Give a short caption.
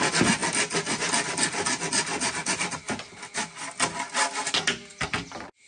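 A hand tool rasping against bamboo in rapid strokes.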